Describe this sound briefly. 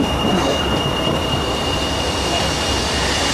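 Steam locomotive 53809, a Somerset & Dorset 7F 2-8-0, running slowly along the platform and passing close by, loud and steady.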